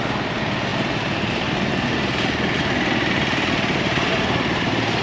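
Steady outdoor street noise with a motor scooter's small engine running nearby, growing slightly louder toward the end.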